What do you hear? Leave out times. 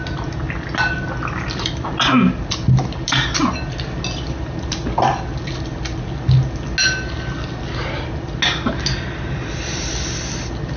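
Forks clinking and scraping against ceramic bowls, with slurping and chewing as two people eat spicy noodles fast.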